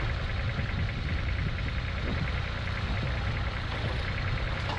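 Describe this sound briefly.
Small garden tractor's engine idling steadily with a low rumble.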